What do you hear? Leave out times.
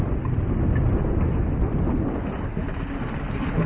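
Wind buffeting the microphone in a loud, steady low rumble over water rushing and splashing along the hull of a small Siren 17 sailboat under way.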